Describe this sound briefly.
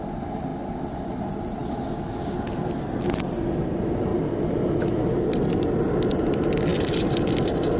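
Homemade pellet burner running steadily with a dense roar from its fan and flame.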